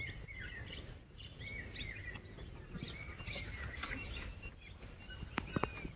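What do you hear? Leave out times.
Wild birds calling and chirping, many short whistles and chirps overlapping.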